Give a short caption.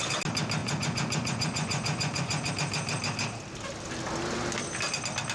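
Hydraulic breaker on a Cat 314D LCR excavator hammering the bridge deck pavement in rapid, even blows.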